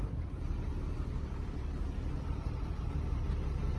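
Tata truck's diesel engine running steadily under way, heard loud and low inside the cab, which sits right on top of the engine.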